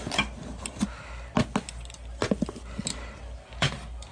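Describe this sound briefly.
A measuring scoop stirring dry chopped herbs in a plastic bowl.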